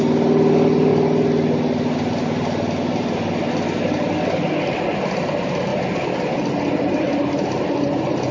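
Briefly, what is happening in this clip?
383 cubic-inch V8 running through chrome headers and dual exhaust while the car is driven.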